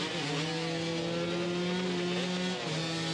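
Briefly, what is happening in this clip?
Several off-road dirt bike engines revving over one another in a packed crowd.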